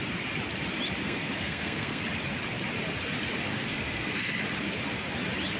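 Steady outdoor ambience: a low hum with hiss, and a few faint high chirps, one louder about four and a half seconds in.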